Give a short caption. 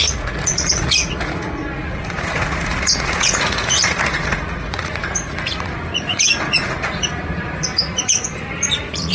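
Caged lovebirds chirping and squawking: many short, sharp high calls.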